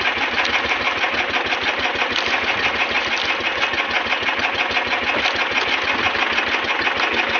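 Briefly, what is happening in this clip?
A small outrigger boat's engine running steadily with a fast, even clatter.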